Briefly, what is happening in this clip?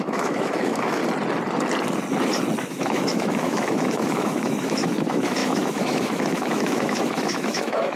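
Mountain bike rolling down a rocky trail: tyres crunching over small stones, with a constant clatter of small knocks from the bike over the bumps.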